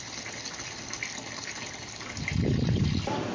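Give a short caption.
A garden fountain's stream of water pouring into a galvanized tub of water makes a steady splashing.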